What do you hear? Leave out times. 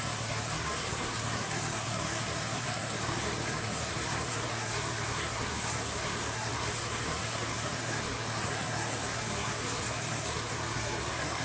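Scrap car baler's hydraulic power unit running steadily, a low, even drone, while its hydraulic grab is worked.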